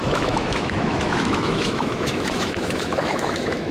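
A hooked coho salmon splashing in shallow water as it is drawn onto the bank: irregular small splashes and crackles over a steady rush of river water.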